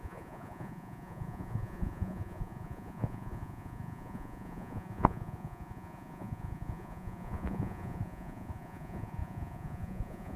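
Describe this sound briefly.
Steady low drone of a fishing boat's motor running, with a few sharp knocks.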